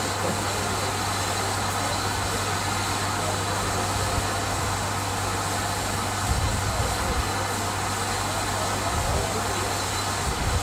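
Steam locomotive 34027 Taw Valley, a rebuilt Bulleid West Country class Pacific, standing with steam escaping from the boiler in a steady even hiss, with a steady low hum underneath.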